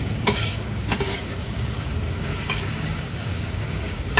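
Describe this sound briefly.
Chicken pieces sizzling in a hot carbon steel wok while being stirred, with irregular clanks and scrapes of the utensil against the wok.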